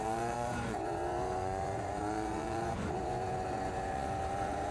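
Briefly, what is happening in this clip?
Two-stroke single of a Kawasaki Ninja 150 RR accelerating hard from a standstill, heard from on board.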